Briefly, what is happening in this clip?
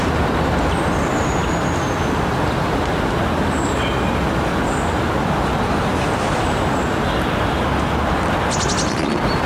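Steady, faint outdoor background noise with a few short, high bird chirps; the siren is silent.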